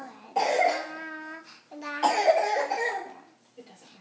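A young girl singing in a loud, belting voice: a held note, then two loud, raspy phrases with a shorter held note between them.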